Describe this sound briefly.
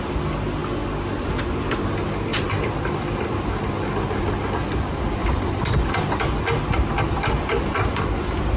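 Bench vise being worked by hand: scattered metallic clicks and clinks.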